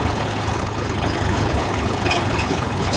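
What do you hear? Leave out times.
Diesel engines of two farm tractors, a New Holland 3032 and a Mahindra, running hard under load in a steady low drone as they pull in tandem on a chain to drag a stuck tractor out of mud.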